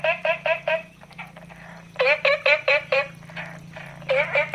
Frogs chirping, at the Hostel, Small ecological pool
Zoom H2n MS+XY
Nantou County, Taiwan, 9 June 2015